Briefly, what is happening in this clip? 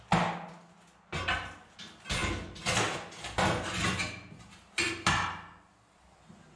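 Metal clanks and knocks as a hand truck and crowbar are levered and scraped against a steel oil-fired furnace to shift it: about ten sharp hits with short ringing tails.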